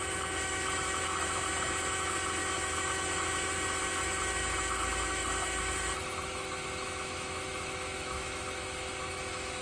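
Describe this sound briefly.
HVAC equipment running with a steady motor hum made of several even tones, its sound shifting abruptly a few times.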